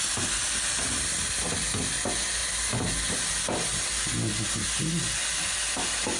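Ground beef sizzling as it browns in a nonstick frying pan, with the frequent clicks and scrapes of a slotted spatula stirring and breaking up the meat against the pan.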